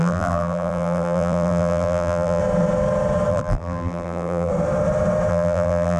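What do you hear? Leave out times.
Brushless motors and propellers of a 6S 5-inch FPV freestyle quadcopter whining at a steady pitch.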